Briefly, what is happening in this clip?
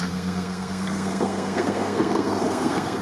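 UAZ-469 off-roader's engine pulling hard under throttle as it accelerates away and climbs a snowy hill.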